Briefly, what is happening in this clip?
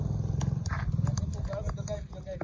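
Distant voices calling across an open ground.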